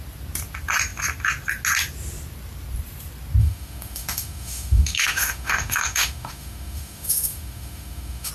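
Small plastic jars of star-shaped glitter being handled: clusters of light plastic clicks and rattles as a jar is opened and the glitter is shaken out onto the slime, with a couple of dull taps around the middle.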